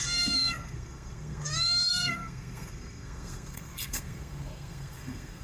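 Kitten meowing twice, two short high calls about a second and a half apart.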